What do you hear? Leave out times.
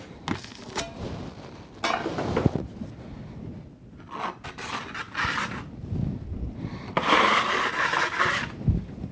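Wide steel drywall knife scraping setting-type joint compound (hot mud) across a ceiling seam, spreading and flattening the final skim coat. It comes as a series of scraping strokes.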